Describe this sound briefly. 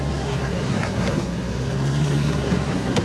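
Jeep Wrangler JK Unlimited Rubicon rock-crawling in low gear.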